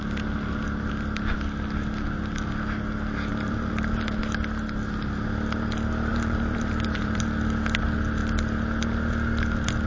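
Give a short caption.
Can-Am ATV engine running under way along a wet road, with tyre and road rumble.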